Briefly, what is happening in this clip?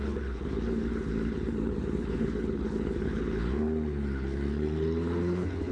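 Kawasaki ZX-10RR's inline-four with an SC Project titanium exhaust, running steadily.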